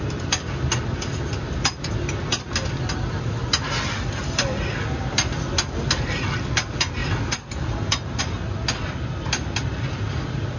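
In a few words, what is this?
spatula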